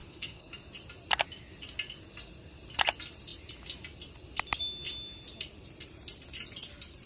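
Water dripping, a few sharp separate drops over a steady low rumble of outdoor ambience, with a short bright ring about four and a half seconds in.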